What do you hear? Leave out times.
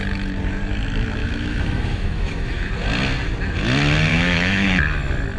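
Motocross dirt bikes passing close one after another through a corner.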